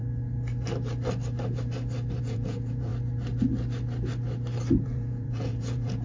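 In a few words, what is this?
scraper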